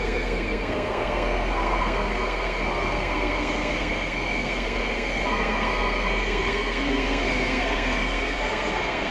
Frankfurt (Main) Hauptbahnhof, Gleis - Gleis 21 Train to Bruessels does not drive
This is the third recording of the 21st of March 2020, the people were already told only to leave the house in urgent cases. Train connections to Amsterdam, Paris and Brussels were interrupted because of the spreading of the corona virus. Thus the anouncment is audible that the train at 12:29 is cancelled. The recording is made on the platform where the train should have left on this quiet friday...